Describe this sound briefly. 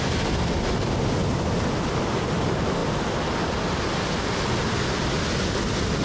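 Surf breaking and washing up a black sand beach, with foam rushing in and draining back in a continuous, slowly swelling rush.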